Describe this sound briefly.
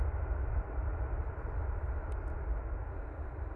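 Steady jet engine noise from a twin-engine airliner rolling out along the runway after landing: an even, toneless rumble, heaviest in the low end.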